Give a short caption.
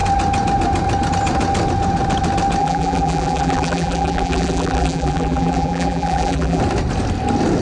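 Onboard sound of a sled coaster car rolling fast down its track channel: a continuous loud rolling rumble with a steady high whine from the running wheels that drops out briefly a few times.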